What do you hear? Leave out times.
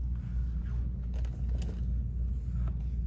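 Steady low rumble of background noise in a large store, with a few faint clicks.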